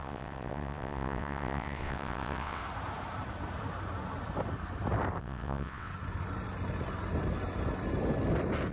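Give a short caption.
Vehicle engine hum and road noise while travelling along a highway, with wind buffeting the microphone.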